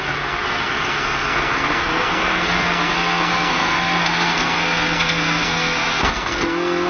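Rally car's engine heard from inside the cabin under steady acceleration, its note slowly climbing. A brief thump comes about six seconds in, and the engine then pulls on at a higher, still-rising note.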